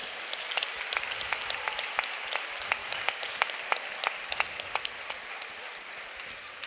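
Audience applauding in a hall, with single claps standing out from the steady clapping; it tapers off near the end.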